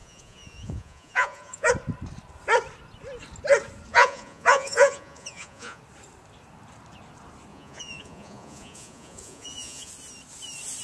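Dog barking in a quick run of about eight barks, starting about a second in and stopping around four and a half seconds in. Small birds chirp faintly in the background.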